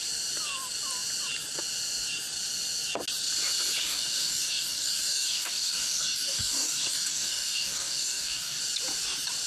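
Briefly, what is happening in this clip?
A steady chorus of insects chirping in fast, even pulses, with occasional small clicks and eating sounds of chopsticks, bowls and chewing.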